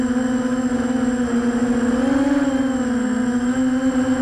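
Brushless motors and propellers of an EMAX 250-size FPV racing quadcopter, heard from its onboard camera: a loud, steady whine. Its pitch rises briefly about halfway through and then dips as the throttle changes.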